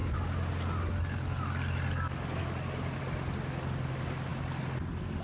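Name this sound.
waves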